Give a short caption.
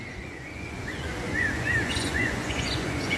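Whitewater rushing through a narrow rock canyon in a steady roar.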